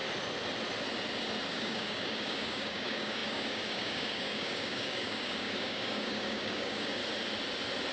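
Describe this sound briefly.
Jet airliner engines.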